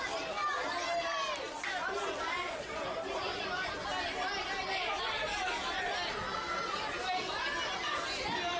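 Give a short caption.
Chatter of many voices talking and calling out over one another in a continuous babble.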